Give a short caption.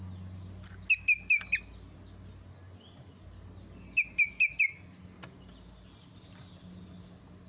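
Kaso-kaso songbird singing.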